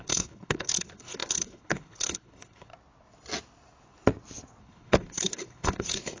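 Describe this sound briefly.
Irregular metallic clicking and clinking of a hand tool and nuts as the rear strut's upper mount nuts are threaded onto the body studs and tightened.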